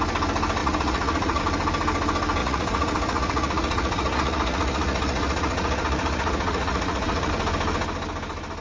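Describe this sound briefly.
Swaraj 744FE tractor's three-cylinder direct-injection diesel engine running steadily.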